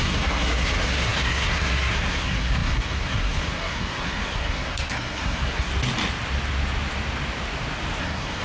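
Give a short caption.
Steady outdoor background noise, a low rumble and hiss.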